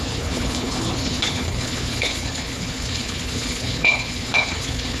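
Fried rice and shrimp sizzling in a frying pan, with four sharp clicks of a spatula knocking against a plate as the shrimp is scraped in, the last two loudest, near the end.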